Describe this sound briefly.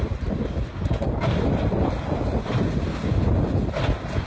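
Long-reach excavator's diesel engine running steadily while its arm tears into a building, with repeated crashes and clatter of falling concrete and debris over the top, about half a dozen of them sharp and loud.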